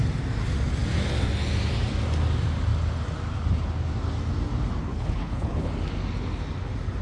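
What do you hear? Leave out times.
Wind buffeting a phone microphone, a steady low rumble, with faint street traffic underneath.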